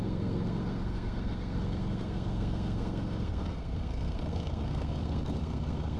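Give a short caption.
Vehicle engine running steadily on the road, a loud low hum with road noise. The engine note shifts a few times as speed changes.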